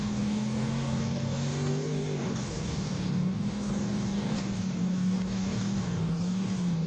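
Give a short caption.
Thunder Car race car engine running hard under racing load, heard from inside the cockpit, loud and continuous. Its pitch rises and falls as the throttle changes.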